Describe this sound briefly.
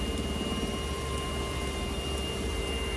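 Cabin noise of a PZL W-3 Sokół helicopter in flight: its twin turboshaft engines, rotor and transmission give a loud, steady drone with a steady high whine on top.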